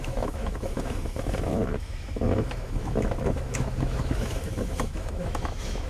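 Rustling and small plastic clicks of a hand working a cloth-taped wiring harness and a stuck electrical connector at the blower motor fan resistor under the dashboard, over a low steady hum.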